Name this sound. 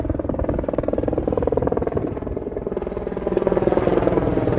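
helicopter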